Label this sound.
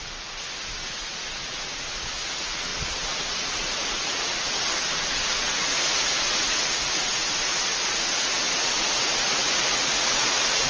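waterfall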